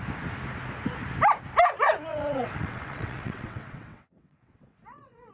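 Dogs yelping and whining in short calls that bend up and down in pitch: one at the start, a quick run of three about one and a half seconds in, and a faint one near the end. A steady hiss lies under the calls and cuts off suddenly about three and a half seconds in.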